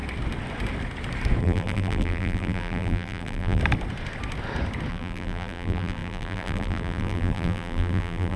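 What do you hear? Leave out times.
Mountain bike riding fast over a dirt trail, heard from a camera on the rider.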